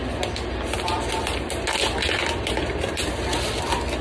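Paper and packaging handled close by: a booklet being opened and its pages leafed, giving light rustling and scattered small clicks, with a louder crinkle about two seconds in.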